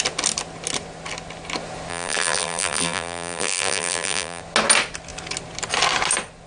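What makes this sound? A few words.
CNC router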